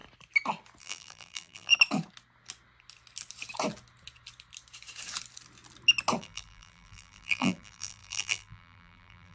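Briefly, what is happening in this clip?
Clear Scotch tape being pulled off its roll, torn and crumpled by a capuchin monkey's hands.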